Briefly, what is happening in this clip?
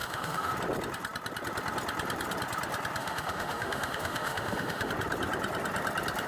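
Two-wheel walking tractor's single-cylinder diesel engine running steadily with a rapid chug while it pulls a rotary tiller through wet paddy mud.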